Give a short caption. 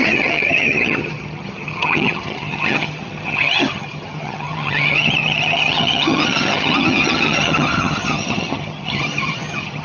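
Radio-controlled truck's motor and drivetrain whining at a high pitch in several throttle bursts, rising and falling as it is driven, with scattered sharp knocks.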